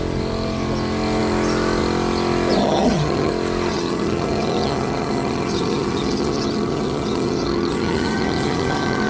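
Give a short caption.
A machine running steadily with a droning hum.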